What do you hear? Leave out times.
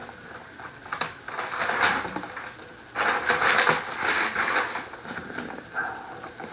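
A felt-tipped plastic squeegee rubbing and scraping over self-adhesive vinyl film in short, uneven strokes, pressing the film down onto a board, with the film's peeled-back paper backing rustling.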